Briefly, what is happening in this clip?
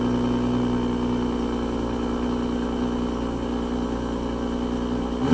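Toyota GR Supra (MKV) exhaust idling steadily after startup, still on its stock downpipe.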